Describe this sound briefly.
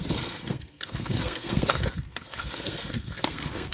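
Raw shrimp and crayfish being stirred together with chopped seasonings and spices, a busy, continuous mixing noise broken by a few short pauses.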